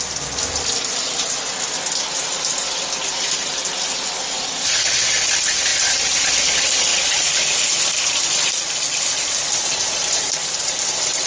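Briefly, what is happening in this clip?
Water spraying from a stock handheld RV shower head onto the shower pan.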